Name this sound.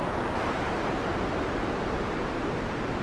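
ocean waves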